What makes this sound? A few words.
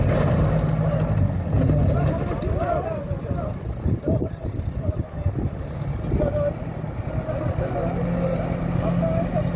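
tractor engine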